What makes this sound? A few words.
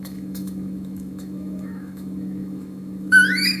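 monkey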